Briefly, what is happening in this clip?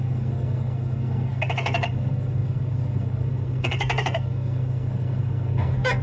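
Feeder crickets chirping.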